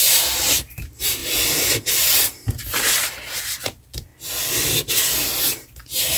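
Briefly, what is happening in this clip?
Handheld sanding file rubbing across a manila file folder, scuffing its taped score lines. It goes in uneven passes of rough scraping with several short pauses.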